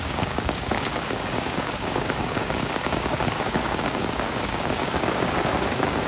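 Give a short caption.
Heavy rain falling steadily: a dense, even hiss of rain hitting hard surfaces, with single drops ticking through it.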